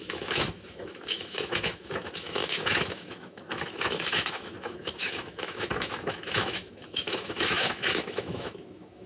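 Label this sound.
paper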